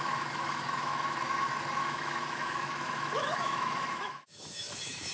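Steady mechanical hum of a running machine, with a few held tones, cutting off abruptly about three-quarters through. After it comes a noisier, crinkly rustle of a plastic bag being handled.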